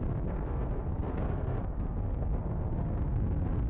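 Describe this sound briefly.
Loud wind buffeting and road noise picked up by a microphone under a car at 70 mph, aimed at the rear differential.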